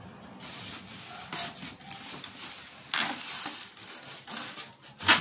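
Plastic wrap crinkling and polystyrene foam packing rubbing under hands, in several short bursts of rustling, the loudest near the end.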